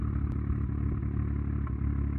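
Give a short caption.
BMW N54 twin-turbo 3.0-litre straight-six idling through a custom 3-inch exhaust.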